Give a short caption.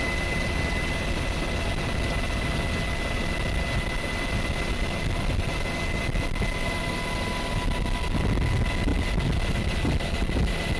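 Helicopter in flight.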